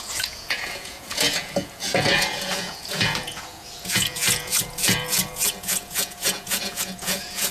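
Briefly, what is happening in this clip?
Stiff-bristled brush scrubbing a rusty bench vise part in a basin of water: rapid back-and-forth rasping strokes, broken by a few louder knocks.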